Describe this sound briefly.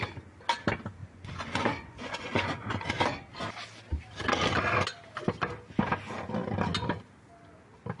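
A man straining under a car while pulling out its manual gearbox.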